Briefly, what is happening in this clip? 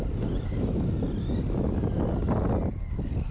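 Small brushless RC car driving fast on asphalt: the electric motor's high whine rises and falls in pitch as it accelerates and runs past, over a steady rush of tyre and wind noise.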